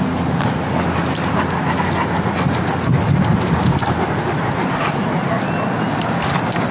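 A large dog panting faintly as it walks on grass, with light scattered clicks and jingles through it.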